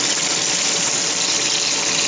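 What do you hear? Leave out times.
Buttermilk-battered chicken tenders deep-frying in a pot of hot oil: a steady sizzling hiss. The tenders are fully cooked and floating, ready to come out.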